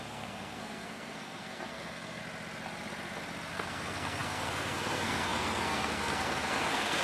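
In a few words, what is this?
utility vehicle engine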